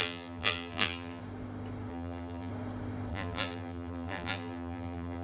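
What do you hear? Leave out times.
Rotary selector switch of an analogue oscilloscope clicking through its detents as the knob is turned.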